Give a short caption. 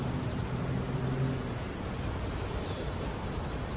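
Street ambience.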